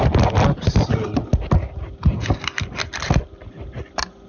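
Handling noise close to the phone's microphone: a quick run of clicks, knocks and rustling of plastic as the phone and candy packaging are handled. It thins out to a few faint taps after about three and a half seconds.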